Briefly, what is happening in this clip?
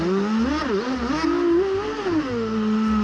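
Radio-controlled speedboat motor whining at speed.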